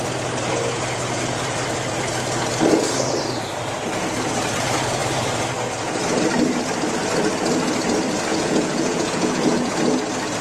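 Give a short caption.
Airboat engine and propeller running steadily.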